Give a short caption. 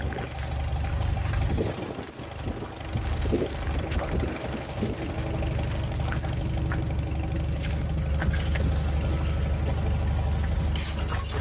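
An engine idling steadily, with scattered light crunches and clicks of footsteps on gravel.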